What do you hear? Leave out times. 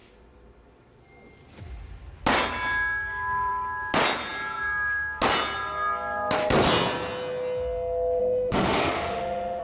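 A couple of small clicks as a pistol is readied.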